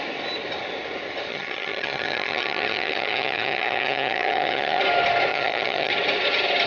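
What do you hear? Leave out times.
Diesel-hydraulic locomotive (CFR class LDH1250) hauling Talent DMU cars through the station at low speed, its engine running steadily.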